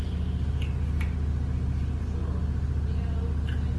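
A steady low rumble runs throughout, with a couple of faint short clicks about a second in.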